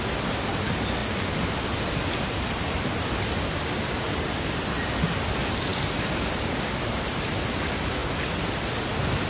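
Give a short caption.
Steady, high-pitched chorus of insects with a fast pulsing buzz, with a few brief rustles or knocks.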